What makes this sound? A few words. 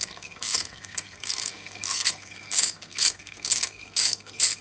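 ratchet wrench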